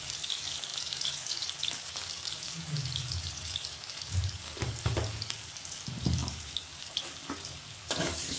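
Boiled potato chunks frying in hot oil in a kadai, a steady sizzle with crackling. About seven and a half seconds in, the sizzle gets louder as a wooden spatula starts stirring the potatoes.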